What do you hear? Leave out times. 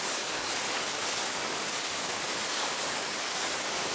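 Skis sliding over snow.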